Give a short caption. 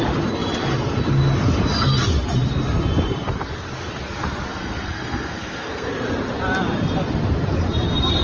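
Traffic noise heard from a moving motorcycle in city traffic.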